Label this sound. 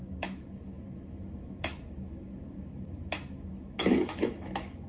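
metronome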